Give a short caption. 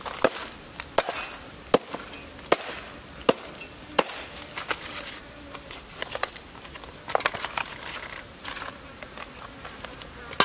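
Meat cleaver chopping a crocodile tail into chunks on a wooden chopping board.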